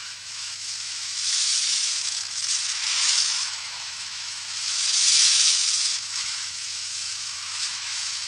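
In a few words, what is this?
hiss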